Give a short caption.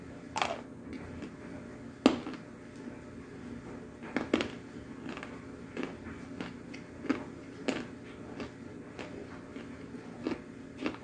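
A person chewing soft edible clay.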